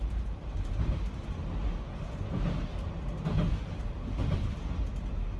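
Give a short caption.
Diesel railcar running along the track, heard from inside at the rear: a steady low rumble of engine and running gear, with the wheels knocking over rail joints.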